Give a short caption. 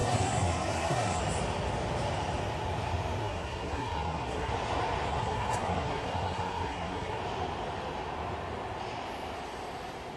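MARTA subway train pulling out of an underground station.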